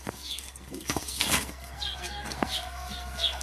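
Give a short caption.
Dry firewood sticks clattering and snapping in quick irregular cracks as they are handled and dropped into a tandoor. A hen clucks a few times in the background.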